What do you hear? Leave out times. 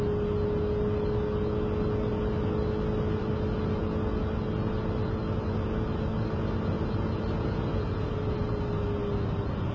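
A car engine accelerating hard up through the gears.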